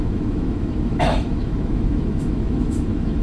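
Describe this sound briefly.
Meitetsu 6000 series electric train running, heard from inside the car as a steady low rumble.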